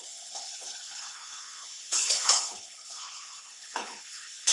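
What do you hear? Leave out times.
Spatula scraping and knocking against a metal kadai at irregular intervals while stirring and browning chicken in thick masala, over a steady frying sizzle.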